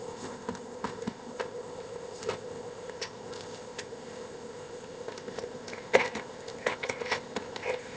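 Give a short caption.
Honeybee swarm buzzing in a steady hum, with scattered sharp clicks and knocks.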